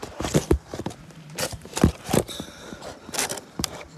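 Handling noise on the recording device's microphone: irregular knocks and rubbing as it is picked up and moved about.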